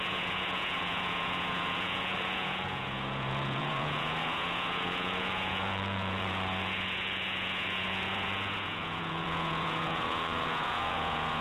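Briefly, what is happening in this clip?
Radio-controlled model aircraft in flight, heard from a camera on its own fuselage.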